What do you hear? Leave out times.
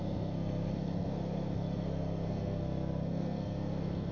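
A John Deere walk-behind lawn mower's small engine runs on its own, a steady, unchanging drone.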